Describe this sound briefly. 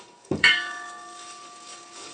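Office-chair parts being unpacked and handled: plastic wrapping and packing foam rustling and tearing, with scattered clicks and knocks as parts are moved.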